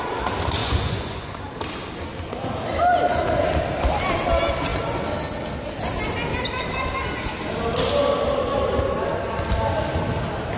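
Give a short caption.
Floorball game noise: children's voices shouting and calling out, with frequent sharp clacks of plastic floorball sticks and ball striking each other and the wooden floor, echoing in a large sports hall.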